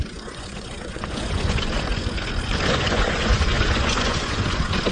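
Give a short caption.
Mountain bike descending a dirt trail: wind rushing over the camera microphone and tyre rumble on dirt and dry leaves, with the bike rattling over bumps.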